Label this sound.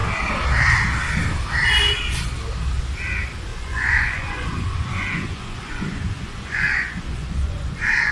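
crow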